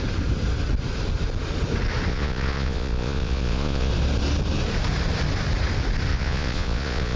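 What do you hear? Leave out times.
Yamaha MT-07's parallel-twin engine running steadily in third gear at about 4000 rpm on the move, under heavy wind noise on the microphone.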